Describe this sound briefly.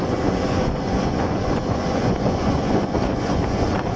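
Motorcycle engine running steadily while riding, with wind buffeting the microphone.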